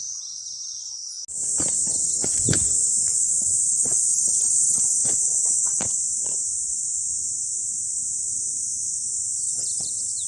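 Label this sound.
insects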